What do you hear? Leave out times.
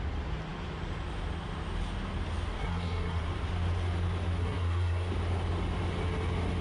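GWR Class 800 bi-mode train passing close along the platform on its underfloor diesel engines: a steady low engine hum with a thin high whine and wheel noise on top.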